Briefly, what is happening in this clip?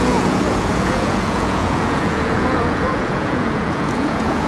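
Cars driving past one after another at low speed, with engine and tyre noise.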